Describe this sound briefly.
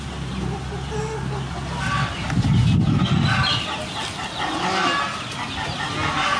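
Chickens clucking.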